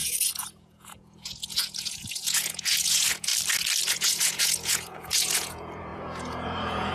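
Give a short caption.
Car tyre rolling over mesh stress balls filled with water beads on concrete, crushing and bursting them, in three bursts of crackling and sharp clicks.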